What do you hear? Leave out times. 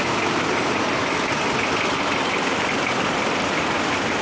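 Congested city street traffic: car and taxi engines idling and creeping past at close range.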